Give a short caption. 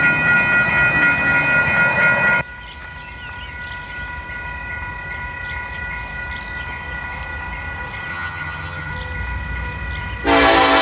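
Union Pacific freight locomotive's air horn blowing a sequence of long blasts, with a short note before the last, as the train approaches: the pattern of a grade-crossing warning. The rumble of the train grows between blasts.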